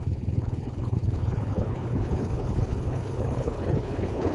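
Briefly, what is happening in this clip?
Quad bike (ATV) engine running steadily, heard from the bike as it rides across rough grass.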